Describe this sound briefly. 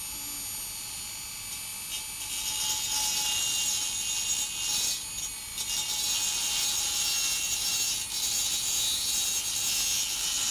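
Small Dremel-type rotary tool with a diamond cutting disc running at a steady high whine, grinding through a wetted glass DRO linear scale.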